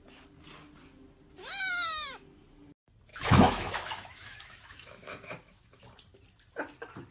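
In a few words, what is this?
kitten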